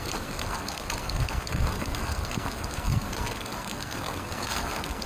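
Dog sulky rolling along pavement behind trotting dogs: steady wheel and road rumble with many light clicks and rattles, and wind buffeting the microphone.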